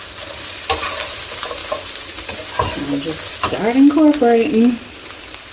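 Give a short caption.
Chopped cabbage frying in a hot skillet with bacon and onions: a steady sizzle throughout. A wooden spoon knocks and scrapes against the pan as the cabbage is stirred.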